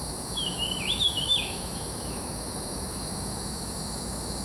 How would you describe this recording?
Birds singing, Cicadas sound, Zoom H2n MS+XY